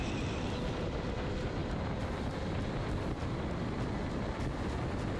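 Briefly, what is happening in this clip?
Indoor rental go-kart running at speed through corners: a loud, steady roar of motor, tyres and wind on the onboard microphone.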